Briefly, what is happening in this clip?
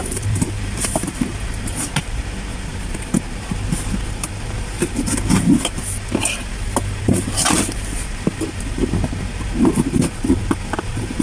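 Fingers picking and scratching at the packing tape on a cardboard shipping box: scattered light clicks, taps and scrapes, over a low steady hum.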